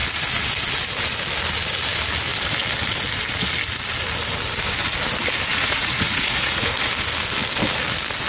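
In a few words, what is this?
sizzling meat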